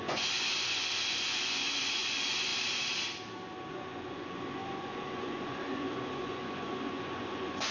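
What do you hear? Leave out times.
Running noise of a Haas CNC mill tended by a Fanuc R2000 robot, with a steady whine.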